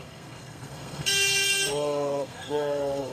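Horns tooting over a steady traffic hum: a short shrill blast about a second in, followed by lower, steadier toots.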